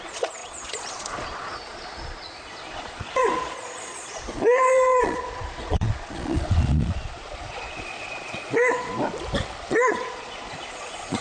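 A dog barking four times, the second bark longer than the others, over the steady rush of stream water.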